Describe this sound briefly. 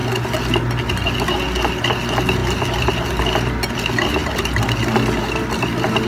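Metal wire whisk beating instant coffee, sugar and hot water by hand on a ceramic plate: fast, steady clicking and scraping of wire against the plate, over a steady low hum. The mixture is still dark and runny, early in whipping it to a foam.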